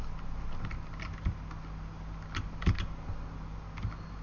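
Computer keyboard keystrokes typed in short, irregular bursts, about a dozen separate clicks over a faint steady low hum.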